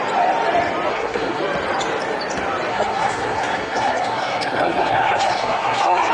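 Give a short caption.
Arena crowd chatter from a packed college basketball game, with a basketball being dribbled on the hardwood court.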